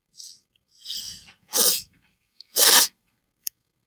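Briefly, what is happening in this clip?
A person breathing out in a few sharp, breathy bursts close to the microphone.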